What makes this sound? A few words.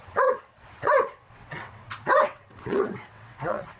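dog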